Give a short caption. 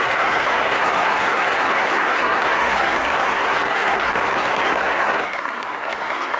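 A large audience applauding, many hands clapping together in a hall.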